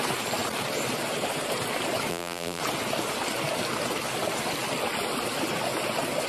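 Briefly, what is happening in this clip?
Light rain falling steadily into a puddle, a constant hiss of many small drops hitting water.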